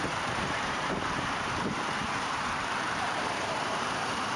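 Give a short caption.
2006 Chevrolet Colorado's Vortec 2800 2.8-litre inline-four engine idling steadily, heard from over the open engine bay.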